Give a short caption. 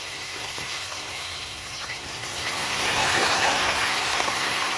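Raw potato chips knocking and rustling as they are tossed with salt in a plastic bowl.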